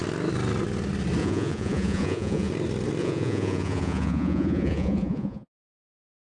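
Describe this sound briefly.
Motorcycle engine revving.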